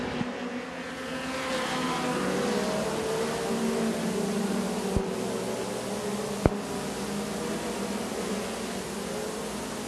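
Dirt-track stock car engines running at speed as a pack laps the oval, a steady buzzing drone whose pitch slowly rises and falls. Two short sharp clicks come in the middle.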